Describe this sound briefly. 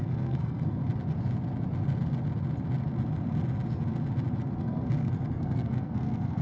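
Steady low rumble of a Boeing 777 airliner cabin in flight: engine and airflow noise, even and unbroken.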